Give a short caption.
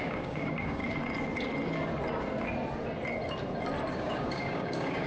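Experimental sound performance with metal bowls and small found objects: scattered light metallic clinks over a high, steady ringing tone.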